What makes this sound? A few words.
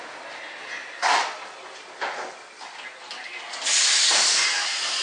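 power sander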